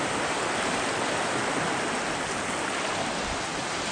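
Small surf waves washing up and draining back over a sandy beach, a steady hiss of water.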